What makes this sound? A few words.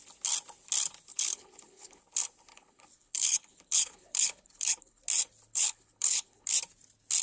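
ratchet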